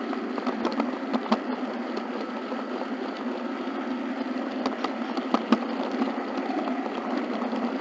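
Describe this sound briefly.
HO scale model train running along the track, heard from the car the camera rides on: a steady whir of the small motor and gears with scattered clicks as the wheels cross rail joints and turnouts.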